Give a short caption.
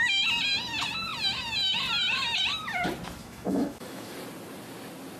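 A kitten meowing.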